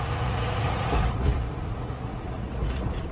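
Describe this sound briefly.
Road and engine noise heard from inside a vehicle's cab while driving through a concrete tunnel: a steady low hum under a hiss of tyres.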